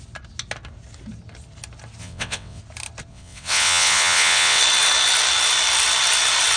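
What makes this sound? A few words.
power ratchet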